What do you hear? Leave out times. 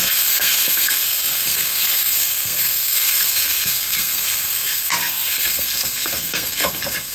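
Egg fried rice sizzling in a wok while a wooden spatula stirs and scrapes it, with frequent sharp knocks of the spatula against the pan.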